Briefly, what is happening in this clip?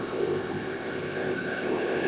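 Adelaide Metro 4000 Series Bombardier electric train passing at speed: a loud rumble of wheels on rail with a whine of several high tones, swelling as the last car comes by.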